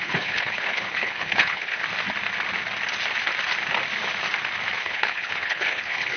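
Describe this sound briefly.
Steady rain pattering on a boat's cloth canopy overhead: an even hiss with a few sharper drop ticks.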